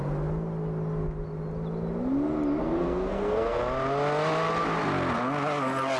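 Ferrari Enzo's naturally aspirated V12, fitted with an exhaust bypass valve, running at low steady revs, then accelerating past with the engine note climbing. The pitch dips briefly about four and a half seconds in, then climbs again.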